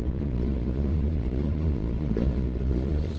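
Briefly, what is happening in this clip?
Steady road and engine noise inside a moving car's cabin at highway speed: an even low rumble.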